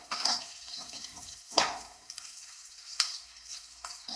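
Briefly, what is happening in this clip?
Sliced onions sizzling in hot oil in a steel kadai, stirred with a perforated metal skimmer that scrapes and clinks irregularly against the pan.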